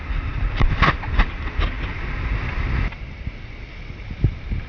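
Handling noise on a small action camera: one loud sharp click about a second in, then a few smaller clicks and knocks, over a faint hiss. A soft low thump comes near the end.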